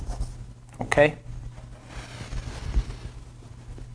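Chalk scratching on a blackboard in a few short strokes as a word is written, with a brief voice sound about a second in, over a steady low hum.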